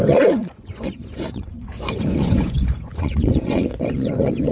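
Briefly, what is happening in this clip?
Several dogs lapping and slurping watery food from a basin, a dense run of quick wet smacks and gulps. About four short, louder sounds stand out over the eating.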